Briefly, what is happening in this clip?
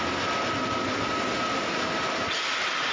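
Steady din of shipboard machinery with a constant high whine.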